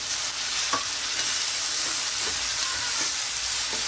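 Shoestring-cut potatoes sizzling in hot oil in a nonstick frying pan, stirred with a wooden spatula that scrapes against the pan a few times.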